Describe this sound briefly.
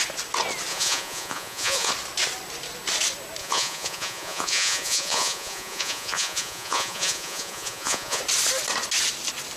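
Tennis rally.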